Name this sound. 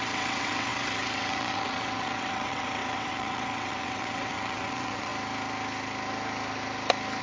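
engine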